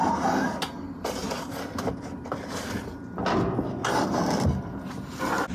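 Toaster oven door opened and a muffin pan lifted out with an oven mitt: rustling, clatter and knocks, with one sharp knock a little past halfway. A steady low hum runs underneath.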